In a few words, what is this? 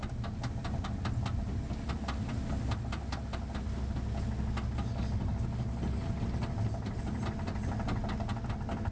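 roller coaster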